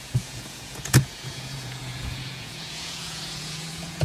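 A sharp click, then a steady low hum from the car as its ignition is switched on.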